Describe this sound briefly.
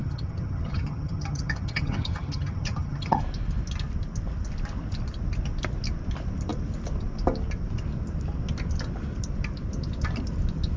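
Floured jundiá (catfish) pieces frying in hot oil: a steady sizzle with many irregular small pops and spits.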